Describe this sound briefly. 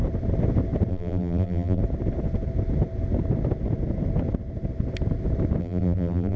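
Paramotor engine and propeller running steadily in flight, a constant engine tone mixed with heavy wind noise on the microphone.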